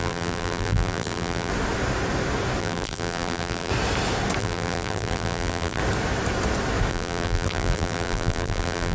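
Typing on a computer keyboard: irregular, scattered key clicks, the sharpest about two and a half seconds in, over steady background noise.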